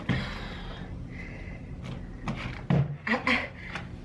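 Hands working the latch of a white hard plastic drone case that is stuck and won't open: small knocks and handling rustle, with one sharp plastic snap about three seconds in, the loudest sound.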